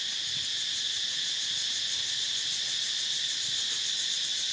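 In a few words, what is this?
insects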